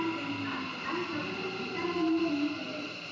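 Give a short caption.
Toei Asakusa Line subway train braking into a station. Its motor whine falls steadily in pitch as it slows, over wheel and rail noise.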